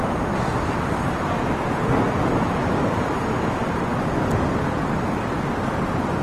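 Bombardier R179 subway train pulling away along elevated track, gathering speed; steady wheel-on-rail and running noise with no distinct knocks or whine standing out.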